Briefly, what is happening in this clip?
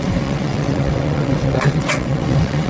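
Steady low mechanical hum.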